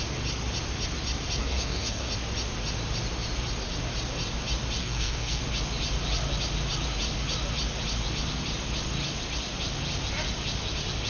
羅浮壽山宮, Fuxing Dist., Taoyuan City - Small temple
Small temple, Bird call, Cicada sound, The plane flew through
Zoom H2n MS+XY